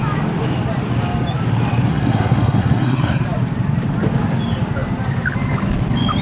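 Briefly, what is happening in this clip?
Street traffic: the engines of motorcycles and motorcycle-sidecar tricycles running steadily and swelling as they pass close by, with people talking among them.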